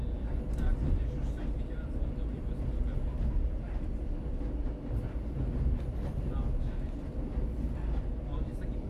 on a train to Poznan
recorded between two stations
2 September 2010, 12:49